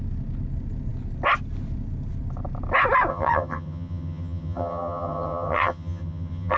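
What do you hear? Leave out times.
Young Yorkshire terrier barking.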